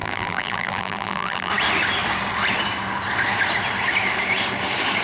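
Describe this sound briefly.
Radio-controlled model dirt bike's motor whining, its pitch rising and falling as the throttle changes.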